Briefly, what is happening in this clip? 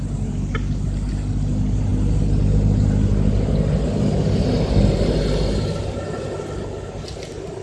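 A motor vehicle passes on the road.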